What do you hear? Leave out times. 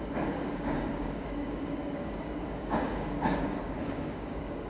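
Madrid Metro train running along the platform track in an underground station: a steady rumble and hum.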